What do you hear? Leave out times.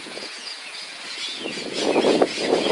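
Many birds chirping and calling at once in a steady wetland chorus.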